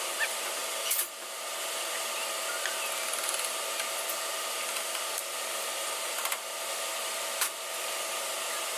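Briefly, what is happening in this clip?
Steady drone of running machinery and ventilation, with a couple of constant hum tones.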